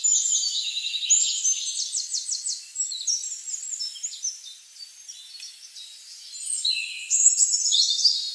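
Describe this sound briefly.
Forest birdsong ambience.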